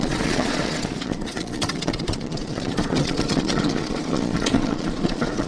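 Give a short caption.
Drift trike rolling fast along a concrete sidewalk: a loud, rough rumble of the wheels on the pavement, with many quick clicks and rattles.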